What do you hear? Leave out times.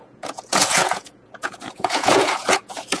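Plastic shrink wrap crinkling and tearing as it is stripped off a sealed cardboard trading-card box, a run of irregular sharp crackles and rustles.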